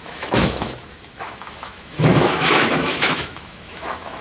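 A sharp knock about half a second in, then rummaging: old car parts being handled, clattering and rustling for a second or so.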